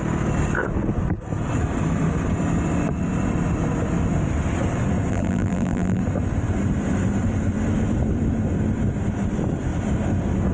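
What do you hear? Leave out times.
A TVS XL100 moped's small single-cylinder four-stroke engine running with a steady low drone.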